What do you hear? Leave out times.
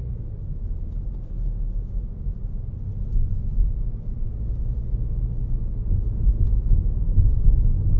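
Toyota Corolla hatchback cabin noise picked up by a windshield dash cam's microphone while driving: a steady low rumble of road and engine noise.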